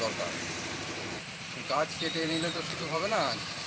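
Steady road traffic noise with a low vehicle engine hum that eases off about one and a half seconds in, under a man speaking in Bengali in short phrases.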